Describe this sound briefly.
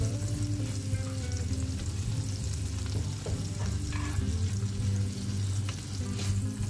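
Minced meat and fried onions sizzling steadily in hot oil in a non-stick frying pan, stirred and broken up with a spatula that scrapes and taps against the pan bottom many times.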